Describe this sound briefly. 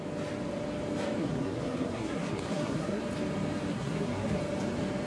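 Wood block making machine running with a steady, loud mechanical hum and drone, with a few sharp clicks over it.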